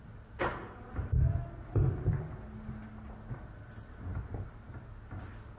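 A sharp click, then a few heavy low thuds about a second in, the first the loudest; later, darts being pulled out of a Winmau Blade 6 bristle dartboard give a few lighter clicks.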